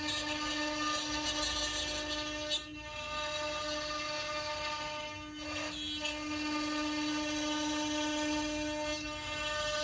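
An electric power tool's motor running with a steady whine, dipping briefly three times.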